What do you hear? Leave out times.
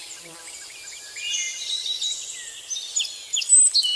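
Birds singing and chirping in a summer forest.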